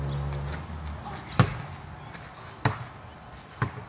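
A basketball bouncing on a dirt-and-gravel driveway: three sharp bounces about a second apart, the first the loudest.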